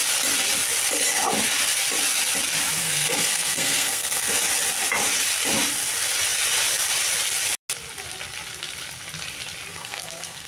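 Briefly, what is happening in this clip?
Julienned potatoes frying in oil in a wok, sizzling steadily while a spatula stirs them and scrapes and knocks against the pan in irregular clicks.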